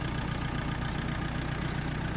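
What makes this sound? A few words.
tractor engine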